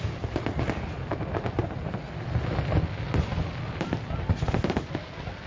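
Aerial fireworks display going off: a steady run of sharp bangs, irregular but about two a second, over a continuous low rumble.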